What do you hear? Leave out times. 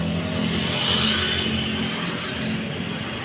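Road traffic on a town street: cars and motorcycles passing one after another, each pass-by rising and fading over a steady rumble of engines.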